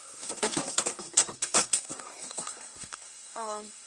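A quick run of sharp plastic clicks and knocks as hard toy figures and their packaging are handled and moved about. Near the end, a short hummed voice sound.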